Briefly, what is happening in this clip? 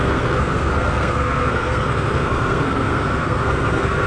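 Steady drone of a bus's engine and road noise, heard from inside the front of the moving bus.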